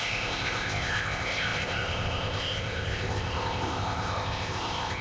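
Compact tractor's diesel engine running steadily, powering a Baumalight tree saw whose spinning blade grinds a stump down at ground level. The sound is even throughout, a low engine drone under a hissing, rasping cutting noise.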